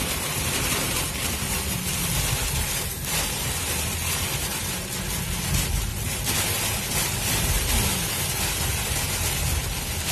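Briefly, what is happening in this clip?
Torrential rain hitting the roof and windshield of a car at highway speed, heard from inside the cabin. It is a steady, loud hiss over the low rumble of tyres on the flooded road.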